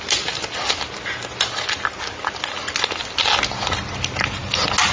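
A pug gnawing on a chew stick: faint, irregular clicks and crunches of teeth working the chew, with one sharper click about five seconds in.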